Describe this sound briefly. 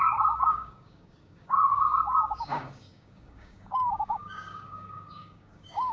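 Zebra dove (perkutut) cooing: repeated phrases of quick, pulsed staccato notes, some ending in a falling note, with short pauses between them.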